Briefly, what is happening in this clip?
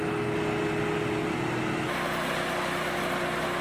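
A loud, steady engine-driven drone of fire apparatus running, with a constant hum.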